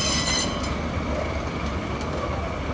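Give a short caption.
Nagoya Rinkai Railway diesel locomotives hauling a train slowly past, their engines making a steady low drone. Over it.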